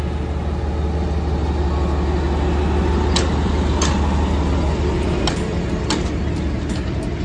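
An Lxd2 narrow-gauge diesel locomotive running under load as it pulls its train away past, its steady low engine drone dropping away about five seconds in. From about halfway on, the passing coaches' wheels give sharp clicks on the track, roughly one a second and more often near the end.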